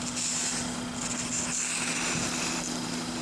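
Paper pages of a comic book rustling as they are handled and turned: two soft rustles, about half a second in and about one and a half seconds in, over a faint steady hum.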